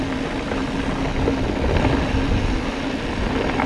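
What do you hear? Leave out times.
Wind buffeting a GoPro Hero8 Black's microphone, with tyre and trail noise, as a mountain bike rolls downhill.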